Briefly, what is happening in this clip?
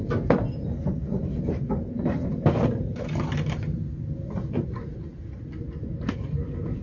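Scattered clicks and knocks as hands work a ribbed serpentine belt in around the alternator and nearby engine-bay parts, over a steady low background rumble.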